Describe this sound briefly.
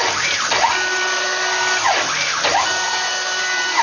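USI Prism Coat 100 conformal coating machine running.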